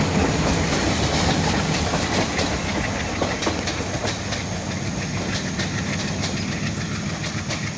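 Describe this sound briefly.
Indian Railways passenger coaches rolling past at speed, their wheels clattering steadily over the rail joints.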